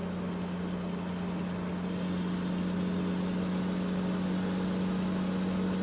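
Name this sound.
engine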